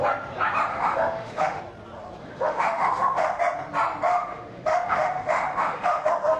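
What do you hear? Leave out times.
A dog barking again and again in long runs with short pauses, with people talking under it.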